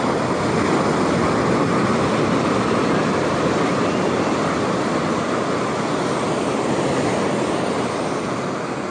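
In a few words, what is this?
ocean surf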